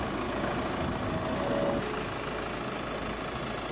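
Chevy Colorado's 2.8-litre Duramax four-cylinder turbodiesel idling steadily, a little quieter from about two seconds in.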